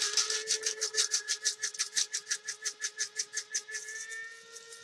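Small electric blade spice grinder running, whirring steadily while whole spices and black peppercorns rattle rapidly against the blade and cup as it is shaken. After about four seconds the rattle fades into a smoother whir as the spices break down.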